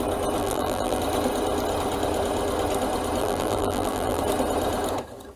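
Janome C30 sewing machine running steadily as it stitches through fabric, then stopping about five seconds in, followed by a single light click.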